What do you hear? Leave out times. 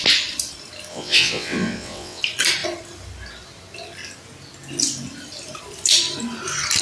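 Water splashing as a face is rinsed by hand over a basin, in irregular splashes, with water dripping off.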